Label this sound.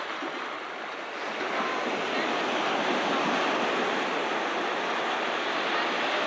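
ocean waves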